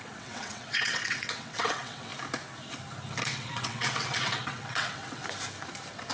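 Scattered light taps, clicks and scuffles from a baby macaque and a tabby cat wrestling on a concrete floor, over a low steady hum.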